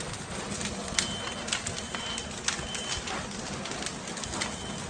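A burning house crackling with sharp pops over a steady rush of flames. A smoke alarm beeps a run of three high beeps a little after a second in, the pattern of a fire alarm going off.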